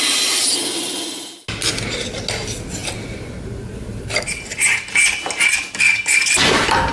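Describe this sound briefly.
Small power bench saw cutting through a walnut handle blank.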